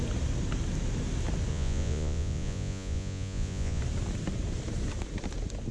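Wind buffeting the microphone, a loud steady low rumble, with a few faint ticks.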